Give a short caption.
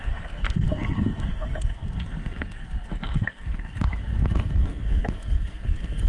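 Underwater sound picked up through a diving camera's housing.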